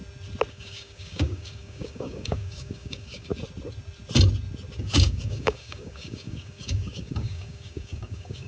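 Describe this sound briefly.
Hands working at an old gas cock with a cloth: rubbing and rustling against the valve and pipework, with several sharp clicks and knocks.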